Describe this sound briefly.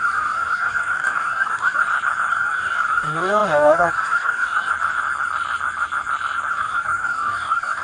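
Night chorus of insects and frogs: a steady, dense high trill with a faster pulsing chirp above it, going on without a break.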